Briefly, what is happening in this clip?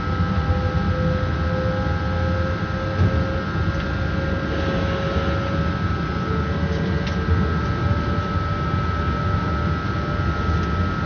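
Driver's cab of an SNCF BB 27300 electric locomotive under way: a steady rumble from the running gear on the rails, with a whine that rises slowly in pitch as the train gathers speed.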